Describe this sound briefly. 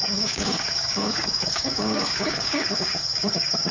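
Farm animals calling against a steady high-pitched drone, with scattered clicks and leaf rustle from hands picking leafy greens.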